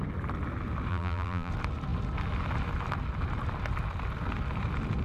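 Wind buffeting the microphone over the steady rolling hiss of an electric fat bike's tyres on a rough track at about 24 km/h, with a few faint ticks of grit.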